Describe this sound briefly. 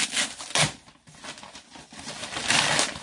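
A Priority Mail package being opened by hand: irregular tearing and crinkling of the packaging, in a run of sharp rips and rustles.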